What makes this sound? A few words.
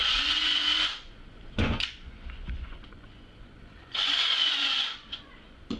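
cordless drill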